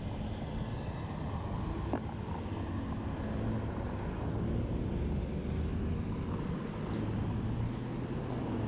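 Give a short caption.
Road traffic at a multi-lane intersection: cars and a pickup truck driving past, a steady rumble of engines and tyres.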